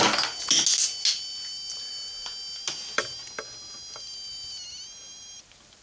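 Corded drill used as a screw gun, running with a thin, steady high whine as it drives a small screw through a plastic storage bin's mounting tab, the pitch dipping briefly near the end before it stops. A few clicks and knocks of tool handling come first, about half a second in.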